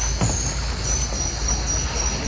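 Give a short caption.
A small bird singing faintly: a few short, high whistled notes at varying pitch.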